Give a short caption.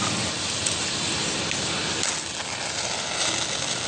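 A few light clicks.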